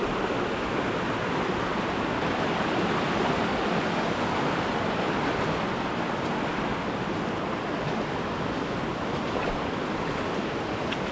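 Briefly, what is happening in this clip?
Steady rush of flowing water from a mountain creek.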